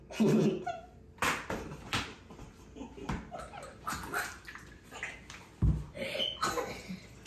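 Muffled laughing and spluttering from a person with a mouthful of water, broken by three sharp smacks, about one, two and five and a half seconds in.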